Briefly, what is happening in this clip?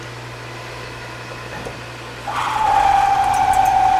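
Metal lathe running with a steady low hum.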